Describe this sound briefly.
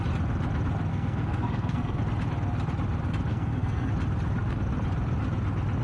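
Kubota RT-120 Plus single-cylinder diesel tractor engine running steadily under load while hauling a loaded trailer, a constant low engine drone with no change in speed.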